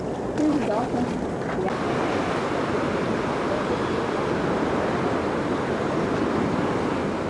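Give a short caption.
Steady wash of ocean surf with wind on the microphone.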